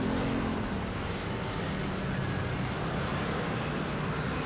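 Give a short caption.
Street traffic: cars and other motor vehicles running past.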